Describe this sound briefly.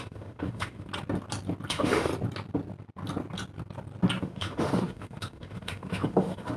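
Close-up eating sounds of two people eating rice and egg curry by hand: wet chewing and lip-smacking, with fingers mixing rice on the plates, as a steady run of irregular short smacks and clicks.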